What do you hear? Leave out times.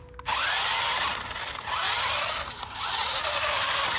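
The small electric motor and gearbox of a toy RC rock crawler whine in many short stop-start bursts as the throttle is worked, the pitch rising and falling with each burst.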